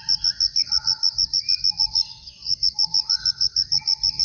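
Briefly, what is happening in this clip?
Insects trilling loudly and steadily in a fast, high-pitched pulse.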